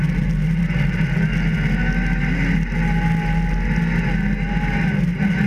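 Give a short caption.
Rally car engine heard from inside the cabin, driven hard, its revs rising and falling again and again with throttle and gear changes.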